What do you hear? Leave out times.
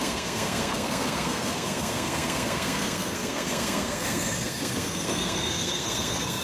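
Freight train cars rolling past close by, with a steady rumble of steel wheels on the rails.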